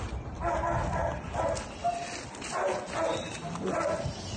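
A dog giving a run of short, pitched yips and whines, several in quick succession, as two dogs greet and circle each other.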